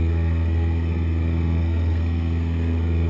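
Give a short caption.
Steady drone of a high-wing light aircraft's engine and propeller in flight, heard inside the cabin.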